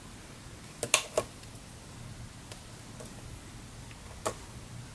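Small craft scissors snipping paper: a few short, sharp snips, three in quick succession about a second in and a single one later, over a faint steady low hum.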